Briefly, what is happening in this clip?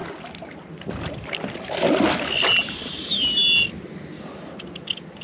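Fly reel's drag whining as a hooked trout pulls line off.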